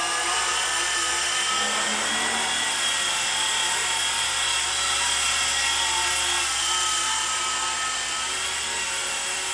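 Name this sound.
RC helicopter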